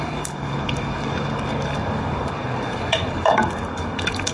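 A few short metal clinks and knocks of tin cans, loudest around three seconds in, as canned Great Northern beans are tipped into a cast iron Dutch oven. Under them there is a faint low hum.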